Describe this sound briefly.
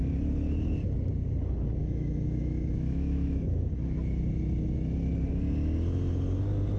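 KTM 950 Super Enduro R's V-twin engine pulling hard on a dirt trail, its revs rising and falling with throttle and gear changes.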